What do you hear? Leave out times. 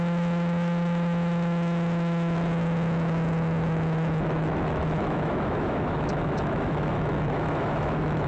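Motorcycle engine running at a steady cruise: a very loud, steady drone with wind rush.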